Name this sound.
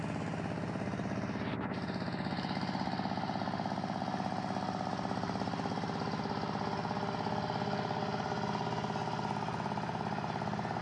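tractor engine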